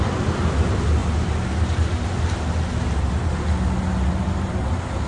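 Pan of octopus, tomato and olives in wine sauce simmering and sizzling as a spatula stirs tomato paste through it, over a steady low hum.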